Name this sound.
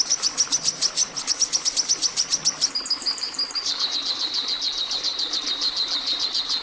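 songbird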